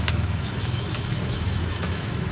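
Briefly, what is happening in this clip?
Steady street background noise at a sidewalk food stall: a low rumble with a hiss over it and a few light clicks.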